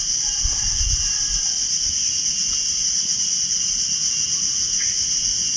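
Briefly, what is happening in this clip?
Steady high-pitched insect chorus droning without a break.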